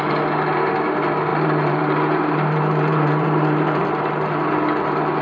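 Babbacombe Cliff Railway's haulage cable running over its track pulleys while the cars travel, a steady mechanical whirr with an even hum.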